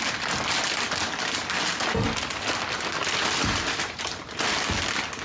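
Clear plastic bag crinkling and rustling as a gaming chair's five-star base is worked out of it, with a sharp knock about two seconds in.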